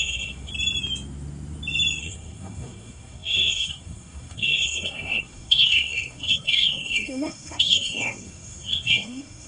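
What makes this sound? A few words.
bird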